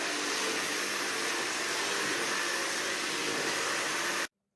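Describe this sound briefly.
Stick vacuum cleaner running at a steady, loud level: an even rushing noise with a faint hum underneath.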